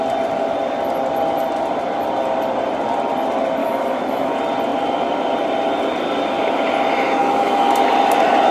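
O gauge model diesel locomotives running along the track, their electric motors and gears whining steadily over the rumble of wheels on rail, getting louder as the train comes closer.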